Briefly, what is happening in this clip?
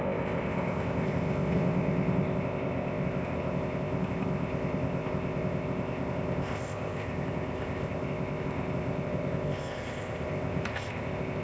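Bobcat 418 mini excavator's diesel engine running steadily, with a few short knocks from the shovel handle and track.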